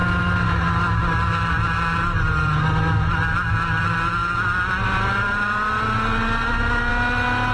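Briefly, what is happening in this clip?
Onboard sound of a racing kart's engine under power, its pitch climbing slowly along the straights and dropping sharply as the kart slows for corners.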